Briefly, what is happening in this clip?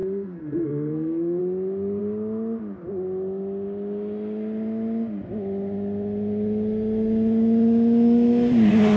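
A 2007 Yamaha FZ6 Fazer S2's 600 cc inline-four running through a Scorpion Factory Oval slip-on exhaust with the baffles (dB killers) removed. It revs up hard from near the camera, climbing in pitch with sudden breaks at the gear changes, and fades off.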